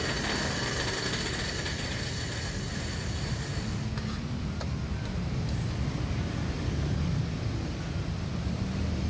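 Steady low rumble of a nearby motor vehicle engine and traffic noise. A higher hiss drops away about four seconds in.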